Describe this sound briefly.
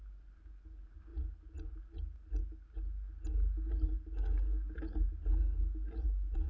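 Choppy lake water slapping and splashing against a camera sitting at the waterline.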